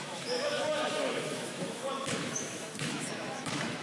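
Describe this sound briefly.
Basketball bouncing on a hardwood gym floor, a few separate thuds with the echo of a large hall, under spectators' voices and a few brief sneaker squeaks.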